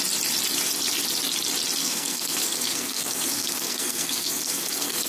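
Whole bitter gourds (karela) frying in hot oil in a wok: a steady sizzle full of fine crackles.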